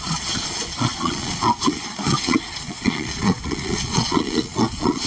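Lions growling over a meat carcass: a rapid series of short, low growls, about three a second. This is the male guarding the food from a lioness.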